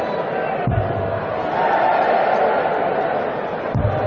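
Two darts thudding into a dartboard, one about a second in and one near the end, over a steady murmur of the arena crowd.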